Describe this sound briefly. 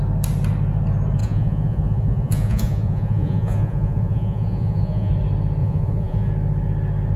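Steady low hum.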